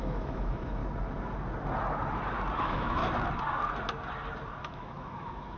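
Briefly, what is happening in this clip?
Car driving, heard from inside its cabin.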